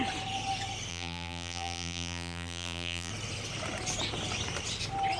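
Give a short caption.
Wings of white fantail pigeons flapping as the birds flutter up and land on the feeder's hands.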